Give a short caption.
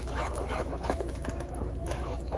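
A spatula stirring thick, wet blended pepper into fried tomato paste in a pan: soft squelching with a few sharp clicks of the spatula against the pan, over a low steady hum.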